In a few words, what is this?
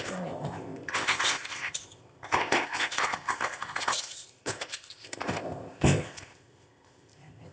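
dishes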